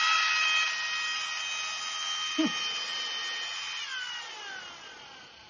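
Kolektor COR Liquishot cordless pressure sprayer running: the battery pump's steady high whine with the hiss of the water jet. About four seconds in the whine falls in pitch and the sound fades away.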